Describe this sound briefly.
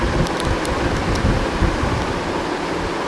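Steady rushing noise with no clear pitch.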